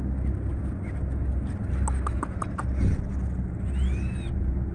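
Chickens foraging, with a quick run of about five short clucks a little after two seconds in, over a low steady rumble.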